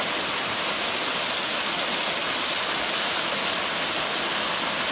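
Thin waterfalls spilling over a rock ledge into a pool: a steady, even rush of falling water.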